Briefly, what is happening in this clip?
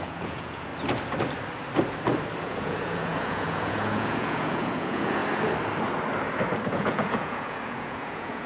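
Road traffic crossing a railroad grade crossing: cars passing, tyres knocking over the rails in short groups.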